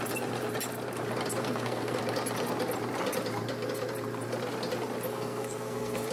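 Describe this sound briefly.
Volvo EC210 crawler excavator running, its diesel engine giving a steady drone under a dense mechanical rattle.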